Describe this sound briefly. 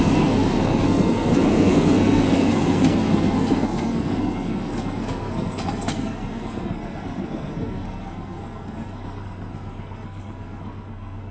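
Diesel locomotive hauling passenger coaches past.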